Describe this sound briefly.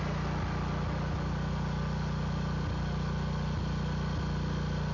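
Cub Cadet 106 garden tractor's single-cylinder Kohler engine running steadily at working speed while mowing grass.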